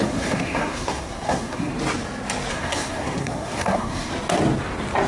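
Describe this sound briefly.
Irregular clicks, taps and scrapes of a screwdriver and wire being worked into a terminal of a three-pole isolator.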